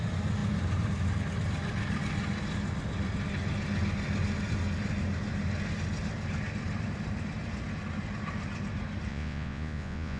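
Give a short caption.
A Canadian Pacific freight train led by two GE diesel locomotives, an ES44AC and an AC4400CW, approaching and passing.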